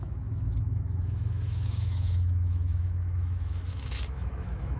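Leaves rustling and scraping as salad greens are picked and handled, with short bursts about two and four seconds in, over a steady low rumble.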